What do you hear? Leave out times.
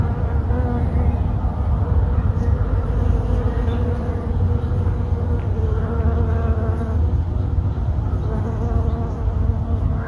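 Bumblebee buzzing as it flies among flowers, its hum fading in and out as it moves.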